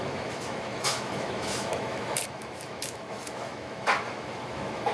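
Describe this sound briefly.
Steady background noise with a scattering of short clicks and taps, about eight of them, from a glass globe and paintbrush being handled.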